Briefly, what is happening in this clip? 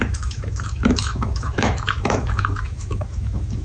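A dog gnawing on a rawhide chew bone, with faint, irregular crunches and clicks as its teeth work the hide.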